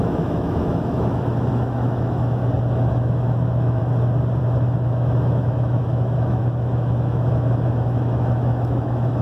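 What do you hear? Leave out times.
Steady engine drone and road noise from inside a vehicle cruising at highway speed, with a low, even hum beneath the tyre rush.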